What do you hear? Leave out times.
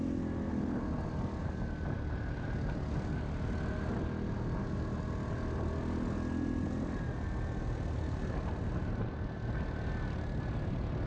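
ATV engines running under way off-road, steady and loud, with the revs swelling and dropping back a few times.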